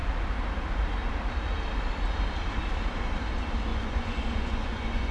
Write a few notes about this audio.
Trains manoeuvring between Helsinki main station and Pasila on 26.10.2015, around 20:00h. Recorded with a LOM stereo pair of Omni microphones and (separate file but simultaneously) an Electrosluch 3 to record electrostatics. Minimal editing done, no cutting.